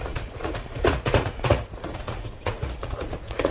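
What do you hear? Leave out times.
Metal spoon stirring thick frying batter by hand in a stainless steel bowl, with irregular clicks and scrapes as the spoon hits and drags along the bowl.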